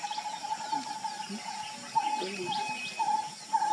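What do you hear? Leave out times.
Birds calling.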